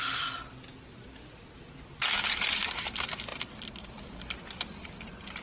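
Paper food wrapper crinkling and rustling as a burrito is handled and unwrapped, with a loud burst of crackles about two seconds in and scattered crinkles after.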